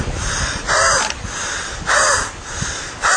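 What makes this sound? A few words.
breathing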